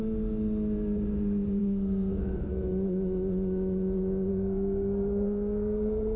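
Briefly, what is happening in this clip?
Kawasaki ZX-25R's 250 cc inline-four running through an aftermarket DX Generation GPR exhaust with the dB killer removed.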